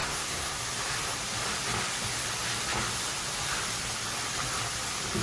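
Soaked rice and onion frying in margarine and oil in a pot, a soft, steady sizzle, with two faint ticks near the middle. This is the toasting stage before the broth is added, which keeps the grains separate.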